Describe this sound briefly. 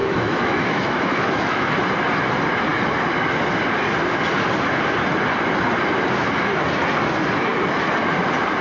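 Container wagons of a freight train rolling past.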